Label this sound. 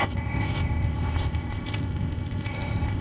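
cat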